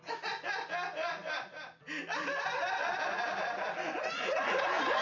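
Men laughing: short chuckles at first, then louder, unbroken laughter from about two seconds in.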